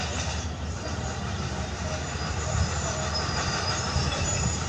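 Heavy diesel earthmoving machinery running steadily, a tracked excavator and a compactor: a continuous low engine rumble with mechanical clatter and hiss over it.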